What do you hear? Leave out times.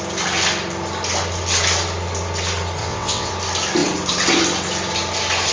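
Warm water splashing and trickling as a wet towel is dipped into a bowl and wrung out, with irregular splashes and water running off the cloth.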